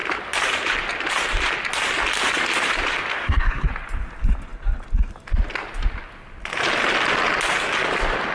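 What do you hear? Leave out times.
Gunfire in close combat: scattered sharp shots and short bursts.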